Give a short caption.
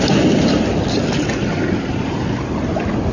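Steady wash of shallow seawater moving over rocks and shells.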